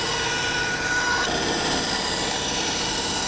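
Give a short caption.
Benchtop band saw running steadily while it cuts through two stacked sheets of KYDEX thermoplastic.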